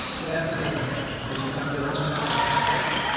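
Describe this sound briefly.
Badminton racquets striking a shuttlecock during a doubles rally.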